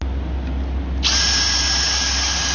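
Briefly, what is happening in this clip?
Cordless drill spinning a wire brush against a tractor's steel wheel rim, scrubbing off surface rust and roughening the metal for paint.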